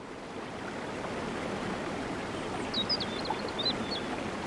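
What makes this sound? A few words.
background noise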